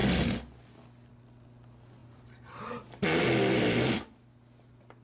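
An adult blowing raspberries on a baby's bare belly: one loud blow ending about half a second in, then a quick breath in and a second blow lasting about a second, about three seconds in.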